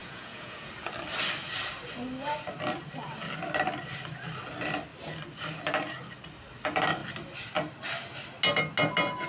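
A metal ladle stirring thin, spice-blended tempoyak gravy in a red pot, with scattered light knocks and scrapes of the ladle against the pot. Brief voice sounds come about 7 s in and again near the end, the loudest of them near the end.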